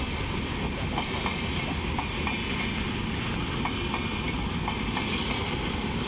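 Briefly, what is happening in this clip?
Indian Railways passenger coaches rolling past: a steady rumble with repeated clicks as the wheels cross rail joints.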